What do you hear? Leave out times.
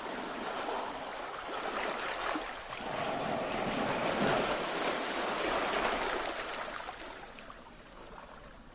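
Sea lapping at the foot of a lifeboat launch ramp on a pebble shore.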